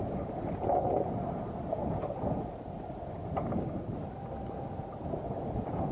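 Steady wind and water noise around a small fishing boat at sea, rumbling on the microphone. A sharp click comes about a second in and a few faint clicks follow, as tackle is handled with metal pliers.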